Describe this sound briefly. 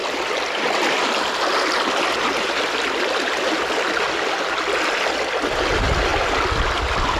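Shallow river rushing steadily over a stony riffle.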